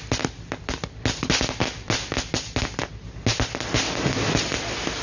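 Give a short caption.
Colour-wheel firecracker (mercon roda warna) going off.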